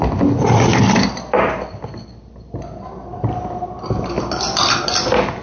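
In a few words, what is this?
spoon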